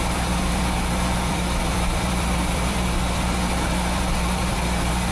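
Original 1976 Chevy small-block V8 of a C3 Corvette idling steadily at operating temperature, heard close to the tailpipe. Once warm it smokes from the exhaust, which the mechanic takes for piston ring trouble.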